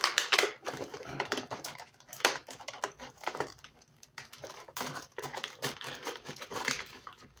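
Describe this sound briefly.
Plastic blister tray and cardboard box of a boxed action figure being handled.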